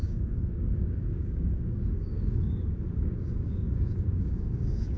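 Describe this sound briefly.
Outdoor ambience: a steady low rumble, with a small bird giving short high chirps several times.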